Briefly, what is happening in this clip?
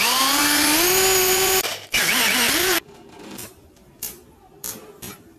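Electric drill boring through steel, run in three trigger pulls.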